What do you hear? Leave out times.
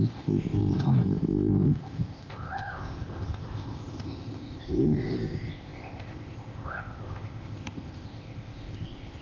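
Arctic wolf pups growling as they play-fight, in short rough bouts.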